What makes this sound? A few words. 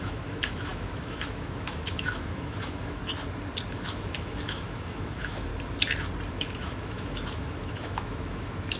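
chewing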